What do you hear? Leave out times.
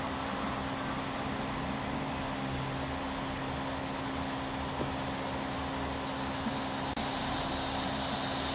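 Floodwater rushing along a street in a steady loud wash, with the engines of cars and a van driving through it and their wheels splashing.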